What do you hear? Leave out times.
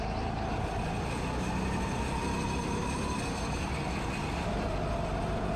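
Go-kart heard onboard at racing speed: a steady low rumble under a whine that climbs as it accelerates and drops sharply as it slows for corners, again and again through the lap.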